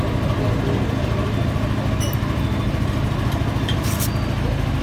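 An engine idling steadily with a low hum, with a couple of light clicks about two and four seconds in.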